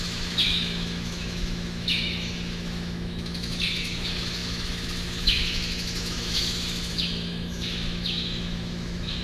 太麻里火車站, Taitung County - In the station hall
In the station hall, birds sound, Footsteps